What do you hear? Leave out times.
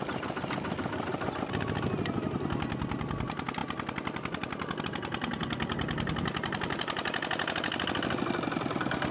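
Single-cylinder diesel engine of a two-wheel walking tractor running hard under load, with a rapid, even beat as it hauls a loaded trailer through mud.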